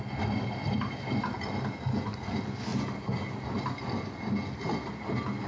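Front-loading washing machine drum starting to tumble during a drum-cleaning wash: the motor hums and water sloshes and splashes inside the drum with small irregular knocks. The sound starts suddenly as the drum begins to turn.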